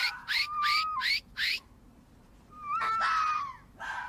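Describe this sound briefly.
Fox calling.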